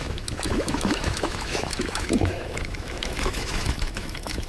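A hooked brook trout thrashing and splashing in a shallow stream as it is reeled in on a spinning reel: a run of many quick splashes and ticks.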